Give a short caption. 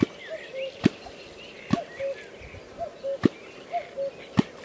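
A kwok, the catfish-calling stick, struck into the water over and over, each stroke a sharp deep plop. There are some two dozen strokes in irregular runs.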